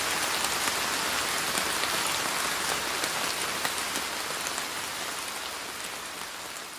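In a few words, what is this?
rain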